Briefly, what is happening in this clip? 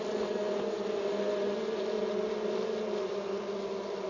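Honeybee colony humming inside the hive: the steady, even buzz of many bees crowded on the comb.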